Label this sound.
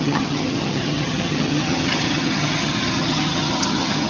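vehicle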